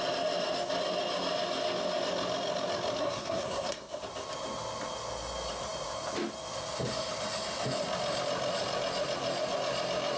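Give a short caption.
Vertical milling machine running an end mill along the edge of a cast iron steam-engine base, a steady spindle and cutting noise.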